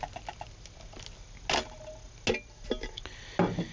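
The last of a can of sweet potatoes in syrup plops into a plastic zip-top bag of oats, then the metal can gives a few sharp knocks as it is handled and set down on the truck's plastic bed liner. The loudest knock comes about two and a half seconds in.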